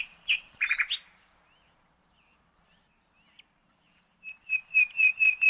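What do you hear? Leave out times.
Baby birds' begging calls.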